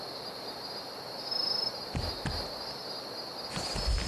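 Outdoor night ambience of crickets chirping in a steady high trill. Two dull thumps come about two seconds in, and a few more with some rustling near the end.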